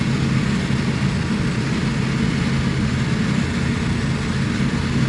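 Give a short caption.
Evektor SportStar's Rotax 912 flat-four engine and propeller droning steadily in flight, heard inside the cockpit, with a steady rush of air noise over it.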